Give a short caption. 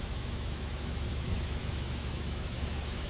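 Steady machinery noise with a constant low hum under a broad hiss, and wind rumbling on the microphone throughout.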